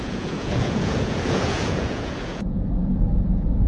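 Sea surf washing onto the beach, with wind buffeting the microphone. About two and a half seconds in it cuts off abruptly to a low, steady road rumble from inside a moving car.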